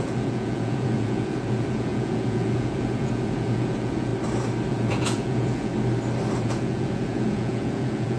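A steady low hum, with a few faint clicks between about four and a half and six and a half seconds in.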